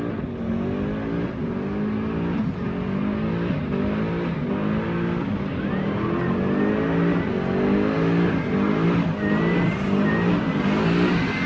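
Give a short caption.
A distant car doing a burnout on a drag strip.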